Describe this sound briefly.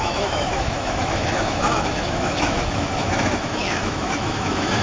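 Vintage electric tram and its trailer cars rolling slowly past on street rails.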